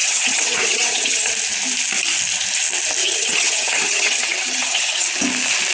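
Chopped onion frying in hot oil with cumin and mustard seeds in a metal kadai: a steady sizzle, with scattered small clicks and scrapes of a spoon pushing the onion in and stirring.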